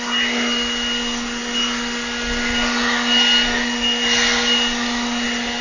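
Milwaukee cordless leaf blower running steadily, blowing dirt off a concrete yard: a constant motor hum under rushing air.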